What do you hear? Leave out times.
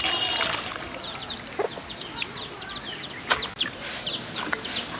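Chickens clucking.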